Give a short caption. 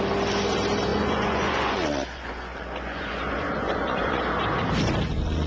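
Koenigsegg CCR supercar's supercharged V8 running hard at speed.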